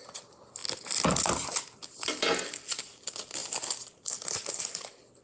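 Paper and clear tape crinkling and tearing as they are handled, in a string of crackling rustles that starts about half a second in, with the loudest one near the middle.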